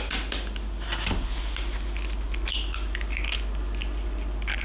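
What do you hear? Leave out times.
Hands handling a cardboard egg carton and eggs, rustling and scraping.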